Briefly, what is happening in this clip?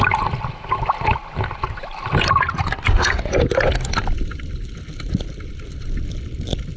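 Sea water splashing and gurgling around a swimmer's action camera as it dips under the surface and comes back up, with bubbles. The splashes come irregularly.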